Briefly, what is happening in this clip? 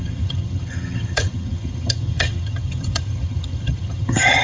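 Scattered faint metallic clicks of a hook pick working the pins of a Trekmaster padlock under tension, the lock held in a deep false set. A few clicks are sharper than the rest.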